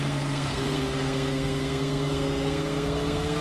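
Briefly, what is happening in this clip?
Motorcycle engine running hard under a rider on a racetrack, its pitch falling and climbing again as it slows and accelerates through corners, over a constant rush of wind noise.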